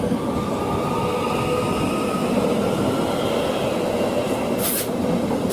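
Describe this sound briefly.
Z 50000 Francilien electric multiple unit pulling away, the whine of its traction motors rising in pitch as it gathers speed, over rumbling wheel and track noise.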